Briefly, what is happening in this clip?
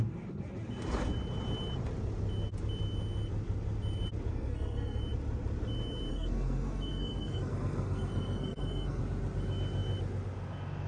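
Semi truck's diesel engine being started.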